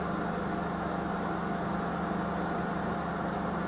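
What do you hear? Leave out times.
A steady low hum with an even hiss, unchanging throughout, with no distinct knocks or other events.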